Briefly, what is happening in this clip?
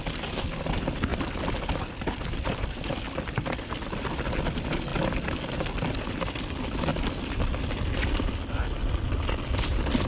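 Wind rushing over the camera microphone and a mountain bike rattling over a rough trail, with short knocks as it hits bumps.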